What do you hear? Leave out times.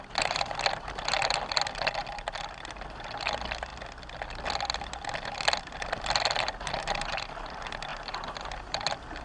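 Jeep Wrangler driving on a rough dirt trail: a steady run of engine and tyre noise with many short knocks and rattles throughout.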